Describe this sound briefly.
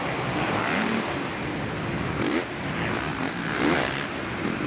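Motocross bike engines, a Kawasaki among them, revving hard and backing off again and again, the pitch rising and falling as the bikes take the jumps and turns of the dirt track.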